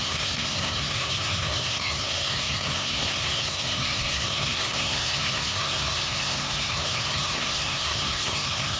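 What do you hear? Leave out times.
Seasoned chicken pieces frying in shallow hot oil, a steady sizzle as more pieces are laid in: the browning stage of brown stew chicken.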